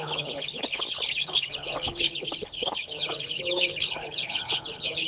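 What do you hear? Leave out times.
A flock of young chicks peeping constantly in dense high chirps, with hens clucking in short runs of lower notes over them, as the birds crowd around feed.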